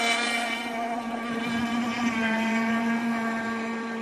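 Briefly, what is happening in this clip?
Radio-controlled racing boats' small engines running flat out on the water.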